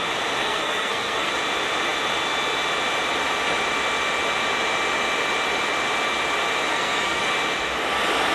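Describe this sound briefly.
Aircraft engines running steadily.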